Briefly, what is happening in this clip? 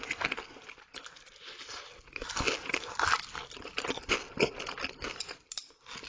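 Close-miked eating sounds: oven-grilled red sea bream being picked apart with wooden chopsticks and a gloved hand, and chewed. There are irregular small clicks and wet smacks throughout.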